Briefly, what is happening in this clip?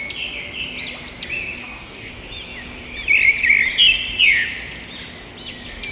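Wild birds chirping and singing.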